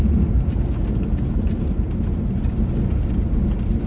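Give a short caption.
Road and engine noise inside a moving car's cabin, a steady low rumble.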